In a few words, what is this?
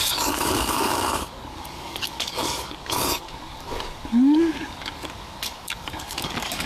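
slurping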